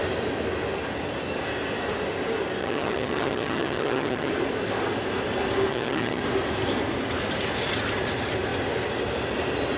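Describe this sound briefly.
A long freight train's cars rolling past steadily, a continuous wheel-on-rail rumble with the wheels clicking over the rail joints.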